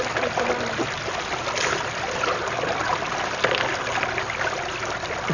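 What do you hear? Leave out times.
A shallow stream running over rocks, with scattered short splashes and knocks from people wading and lifting stones in the water.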